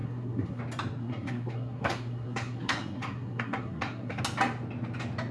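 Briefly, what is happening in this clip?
LG Mega Capacity clothes dryer running with a steady low hum, its drum tumbling a load of stuffed animals, with irregular clicks and knocks as the load falls against the drum and door.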